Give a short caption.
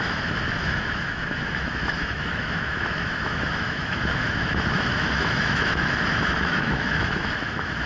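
Wind buffeting the camera microphone over the rumble and rattle of a mountain bike rolling fast on a dirt road.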